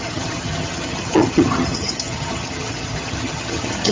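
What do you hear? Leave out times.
A pot of chicken masala gravy cooking on a high gas flame.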